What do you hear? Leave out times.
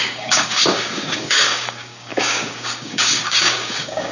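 Scattered sharp taps and clicks, about eight in all, from an English bulldog pawing at a laptop as it is being typed on. The dog's breathing is heard faintly between them.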